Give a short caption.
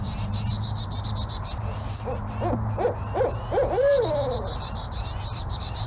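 Barred owl hooting.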